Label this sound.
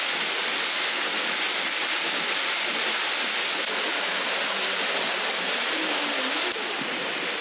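flowing water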